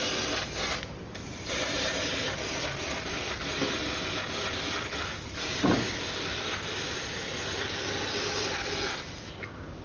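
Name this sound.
spray can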